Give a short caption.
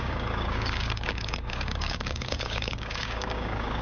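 Heavy truck's engine running slowly as its tyre rolls over and crushes plastic toys.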